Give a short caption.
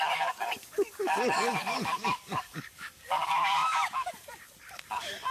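Domestic geese honking in quick runs of repeated calls, several birds at once, broken by a few short pauses.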